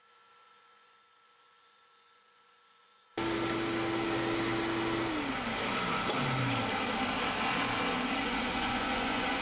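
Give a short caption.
Small benchtop bandsaw cutting a wood carving blank. For most of the time it is faint, a steady hum with a thin high whine.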